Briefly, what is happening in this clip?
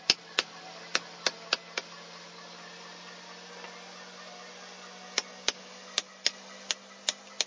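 Wood-carving chisel being struck by hand on its handle, driving it into a wooden block with sharp knocks.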